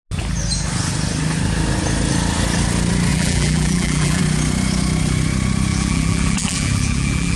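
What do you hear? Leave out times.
Outdoor background with a motor vehicle, likely a motorbike, passing.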